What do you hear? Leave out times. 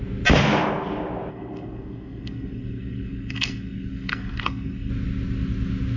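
Sig Sauer P320 Spectre Comp pistol firing.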